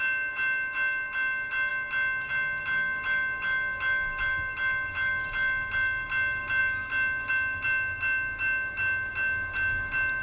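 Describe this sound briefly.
A car passes over the crossing.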